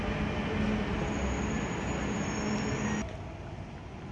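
Dubai Metro train running at the platform behind the glass screen doors: a dense rumble with a steady hum, joined by a thin high whine about a second in. It stops abruptly about three seconds in, leaving quieter background noise.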